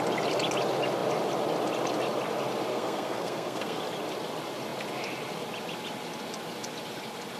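Ancona ducklings dabbling and drinking at a shallow water dish: a faint, steady splashing and trickling of water that slowly fades, with scattered short high peeps.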